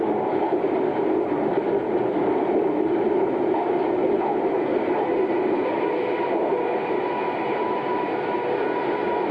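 Steady din of sawmill machinery running, with the log debarker and its feed conveyors at work: a loud, unbroken mechanical noise without letup.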